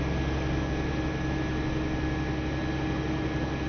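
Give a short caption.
A heavy engine running steadily at a constant speed, with a low rumble and a steady hum.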